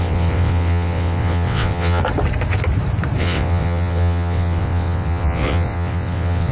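Steady low rumble of a small fishing boat at sea, with a few sharp clicks and knocks about one and a half to two and a half seconds in and again near five and a half seconds in.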